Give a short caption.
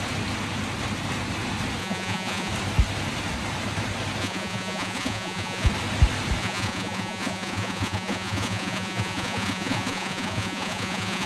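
Steady hiss of rain. A few short low thumps sound over it.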